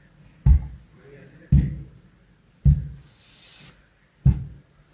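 Electric clothes iron set down on a carpeted floor, four dull thuds about a second or so apart, with a short hiss near the middle.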